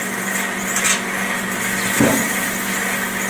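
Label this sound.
microwave oven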